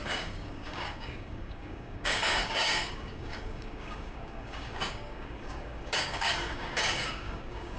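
Dishes and cutlery clinking and clattering, in two bursts about two and a half seconds in and about six and a half seconds in, over a low steady background hum.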